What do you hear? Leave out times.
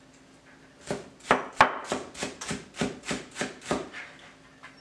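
Kitchen knife chopping green onions on a cutting board.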